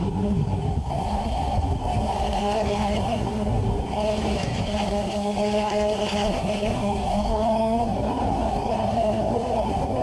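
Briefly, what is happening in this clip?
DJI Phantom FC40 quadcopter's electric motors and 9450 propellers, heard close up from the camera on the aircraft, giving a loud, steady hum of several tones over a low rumble.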